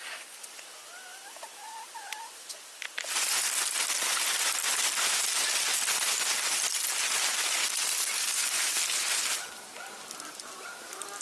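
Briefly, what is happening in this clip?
A hen clucking.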